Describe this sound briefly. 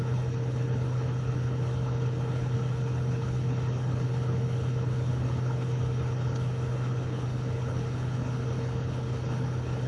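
Steady drone of a turboprop airliner's engine and propeller heard inside the cabin.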